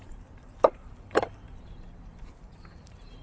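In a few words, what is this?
knock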